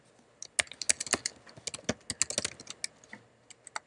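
Typing on a computer keyboard: quick runs of faint key clicks, densest in the middle and thinning out near the end.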